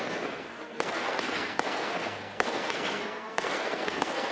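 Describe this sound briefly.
Cake fireworks firing.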